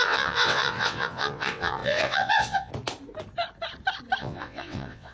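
A person laughing: a long run of short, rhythmic laughs, with a high squeal about two and a half seconds in, growing quieter toward the end.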